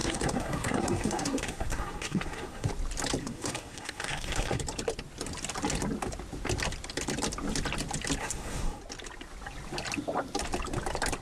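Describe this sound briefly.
Wind buffeting the microphone and water slapping against the hull of a small open boat, an uneven rushing noise that swells and dips.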